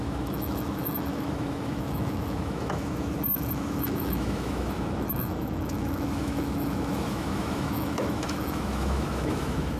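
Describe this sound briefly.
A fishing boat's engine running steadily under water splashing and rushing along the hull.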